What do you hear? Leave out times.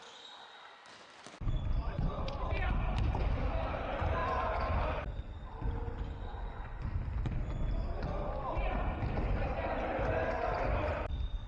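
Futsal ball being kicked and bouncing on a wooden sports-hall floor, with players calling out, all echoing in the hall.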